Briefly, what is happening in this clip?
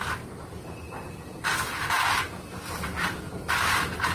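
Cardboard-tube treat-dispensing toy pawed and pushed about on a tiled floor by a cat, scraping on the tiles in four short bursts.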